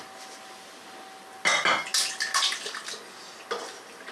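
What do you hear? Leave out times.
A serving spoon scraping and knocking against a cooking pot and a serving bowl as curry is ladled out: irregular clinks and clatters, some single, some in quick runs.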